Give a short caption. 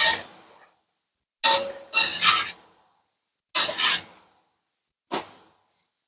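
Metal spatula scraping and stirring fish pieces and spices around a wok, in five short strokes with pauses between them.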